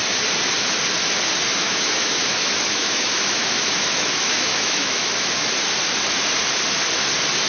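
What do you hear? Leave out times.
Falling Water Falls, a low, wide waterfall spilling over a rock ledge into a pool: a steady rush of falling water, with the creek running full after rain.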